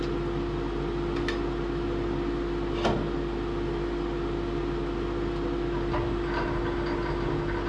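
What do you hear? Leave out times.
Steady hum of a running motor or fan-like machine, one constant tone over a low drone. A few sharp clicks and knocks of metal clamps being set on the log.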